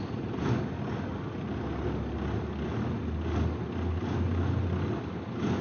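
Diesel bus engine running, its low drone growing stronger through the middle, with a few short clicks.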